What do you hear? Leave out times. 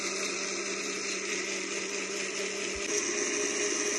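Panasonic countertop blender's small grinding jar switched on, running steadily at speed as it grinds chilies and other spices into a paste.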